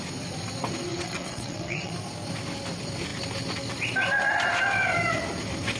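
A rooster crows once, a single pitched call of about a second starting about three and a half seconds in, over a quiet background.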